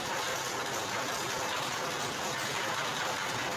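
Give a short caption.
Motor-driven sugarcane processing machine with rollers and gears running steadily, a dense, even mechanical rattle and whir.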